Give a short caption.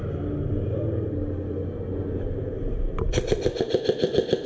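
Airsoft game heard on a player's camera.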